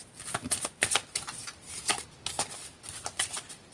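A deck of cards being shuffled by hand: a quiet run of irregular short flicks and snaps of card on card.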